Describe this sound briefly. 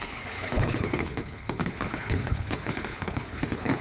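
Large aerial fireworks display: shells bursting in rapid, continuous volleys of bangs and crackle, with crowd voices underneath.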